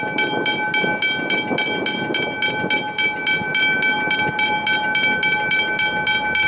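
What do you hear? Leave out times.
Westinghouse hybrid railway level-crossing bells ringing with rapid, even strokes, each stroke leaving a steady ringing tone.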